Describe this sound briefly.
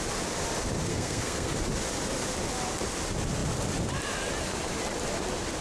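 Steady rushing water noise from the moving sternwheel steamboat Natchez on the river.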